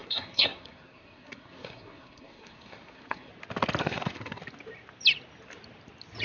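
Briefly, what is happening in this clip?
A sparrow bathing in a shallow tub of water.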